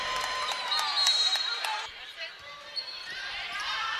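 Indoor volleyball court sounds: scattered voices of players and spectators in the hall, with knocks of the volleyball being handled and struck as play restarts. The level drops about two seconds in.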